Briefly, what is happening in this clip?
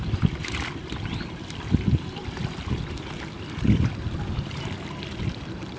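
Shallow muddy water splashing and trickling as a plastic basket is dipped in and lifted out, water pouring back through its mesh in uneven splashes.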